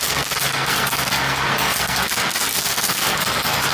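Thin plastic packaging crinkling and rustling in the hands as a small gift is unwrapped, with a sharp crackle at the start.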